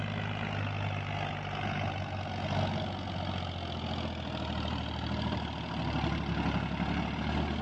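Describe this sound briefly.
Massey Ferguson tractor's diesel engine working hard as it pulls a loaded earth trailer. It runs loudest and roughest.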